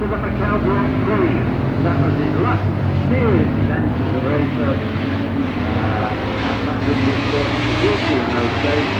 Jacksons Ln, Scarborough, UK - barry sheene classic 2009 ... parade laps ...
barry sheene classic 2009 ... parade laps ... one point stereo mic to minidisk ...
23 May